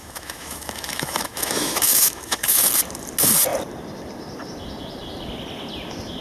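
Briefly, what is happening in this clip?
Gloved hands rubbing and scraping caked soil off a rusted, dug-up relic.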